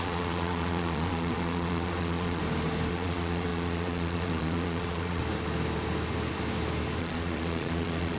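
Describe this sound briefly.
Engine and road noise inside the cabin of a moving vehicle at highway speed.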